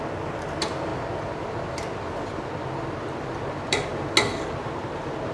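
Steel spoon clinking against a metal pot while biryani is mixed and turned over. There are a few light clicks, then two sharper clinks about half a second apart near the end.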